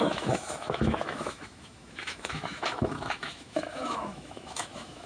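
Soft, scattered taps and rustles of a hardcover picture book being handled and its pages turned.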